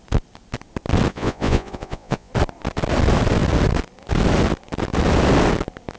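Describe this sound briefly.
Loud hiss and crackle of static from an analog FPV video receiver's audio channel, cutting in and out in bursts as the drone's video signal breaks up.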